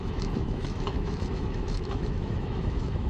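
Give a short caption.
Steady wind rush on a Cycliq bike camera's microphone, mixed with tyre noise on asphalt, while cycling at about 25 km/h, with a few brief clicks.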